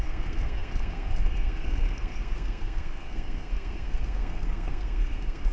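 Steady wind rush and wheel rumble as a rig is pulled at speed along a paved trail, with fast light clicking on top.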